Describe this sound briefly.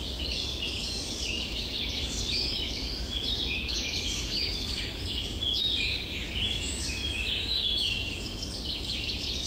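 Birdsong chorus: many small birds chirping and twittering continuously, over a steady low rumble.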